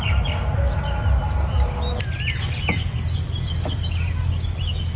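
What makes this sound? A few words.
bird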